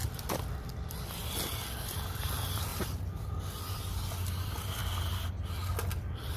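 Hobby Plus CR-18 1/18-scale RC crawler driving over rough trail ground: a low, steady motor and gear hum with scattered sharp clicks and crunches from its tyres on rocks and dirt.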